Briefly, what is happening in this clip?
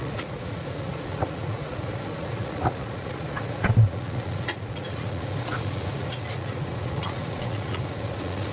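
Sliced ridge gourd frying in a nonstick pan, with a quiet sizzle and a metal spatula scraping and tapping against the pan as it is stirred.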